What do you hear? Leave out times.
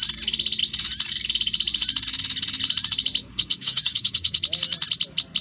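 Olive-backed sunbird calls: a fast, unbroken stream of high chirps, the lure call (suara pikat) used to draw sunbirds to the trap perch.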